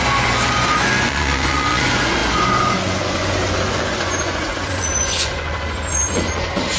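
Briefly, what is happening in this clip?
Front-loading garbage truck running while its automated cart arm lifts a yard-waste cart up over the cab and lowers it again, the hydraulics whining up and down in pitch.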